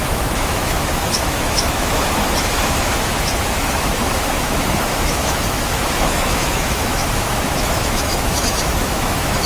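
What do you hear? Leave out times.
Steady, gentle wash of the calm Baltic Sea, an even hiss with no single wave standing out.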